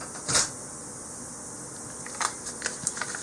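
A single soft knock about half a second in, then a run of light, irregular clicks and crinkles in the last second and a half as the wrapper of a softened stick of butter is handled.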